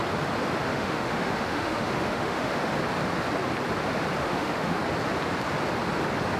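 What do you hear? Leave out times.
Steady rushing water, an even, unbroken hiss.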